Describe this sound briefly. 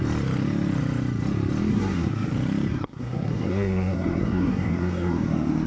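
Dirt bike engine running under the rider, its revs rising and falling continually as it picks its way along a rough forest trail, with the bike rattling over the ground.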